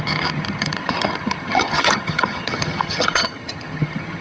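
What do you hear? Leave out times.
Plastic engine shroud with built-in fuel tank being handled and fitted down over a small mower engine: scattered light clicks, knocks and rustles of plastic.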